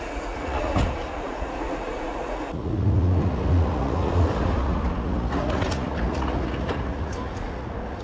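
Street riding noise, wind and tyre rumble with scattered rattles and clicks; a motor vehicle's engine hum swells in about two and a half seconds in, then fades.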